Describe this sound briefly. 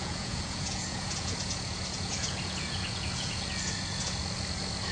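Frogs calling in a chorus.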